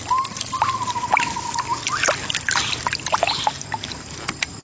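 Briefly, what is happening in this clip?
Water trickling and splashing.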